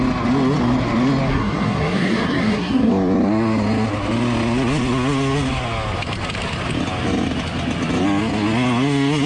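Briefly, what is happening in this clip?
Yamaha YZ125 two-stroke single-cylinder dirt bike engine, heard close up from on the bike. It revs up and drops back over and over as the rider works the throttle and gears around the track.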